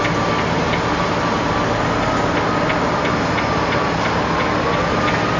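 Steady mechanical running noise with a faint wavering whine and light ticking about three times a second.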